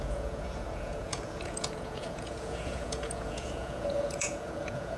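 A person chewing french fries close to the microphone, with soft wet mouth clicks and smacking and one sharper click about four seconds in.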